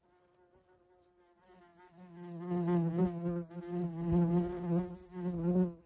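A wasp buzzing close to the microphone. The buzz is faint at first, grows loud about one and a half seconds in, rises and falls as the insect moves around, and stops near the end.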